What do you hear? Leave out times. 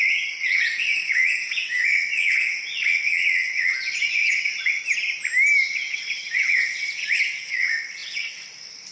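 A chorus of many birds chirping and trilling over a steady high-pitched buzz.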